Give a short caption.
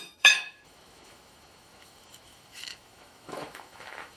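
A bar of 5160 spring steel set down on an anvil: a sharp clank.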